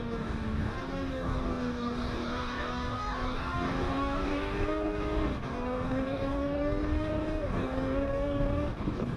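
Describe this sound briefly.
2020 Triumph Street Triple 765 RS's 765 cc inline-three engine under way, over a steady rush of wind.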